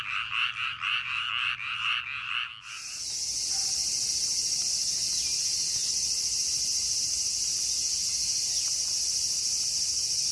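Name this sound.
cicada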